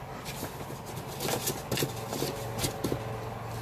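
Sticker books being rummaged through and handled: scattered soft rustles, taps and knocks of paper and covers, over a faint steady hum.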